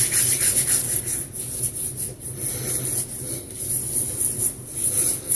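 Hands rubbing wet pre-shave cream and soap bloom water into beard stubble: a faint, uneven rubbing over a low steady hum.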